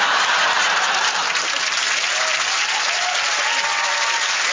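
Studio audience applauding steadily, with a few faint voices audible in it around the middle.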